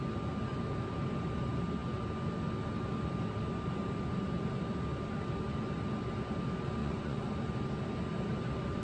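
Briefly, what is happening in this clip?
Airliner cabin noise in flight.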